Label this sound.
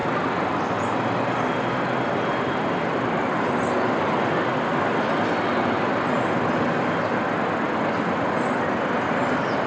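traffic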